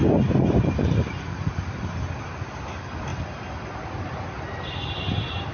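Bangladesh Railway intercity passenger train's last coaches rolling past, wheels clattering on the rails, then the rumble dying down to a quieter steady noise as the train draws away.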